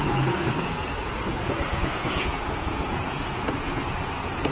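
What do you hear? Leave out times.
Diesel engine of a loaded Tata multi-axle truck running as the truck creeps across a fuel station forecourt.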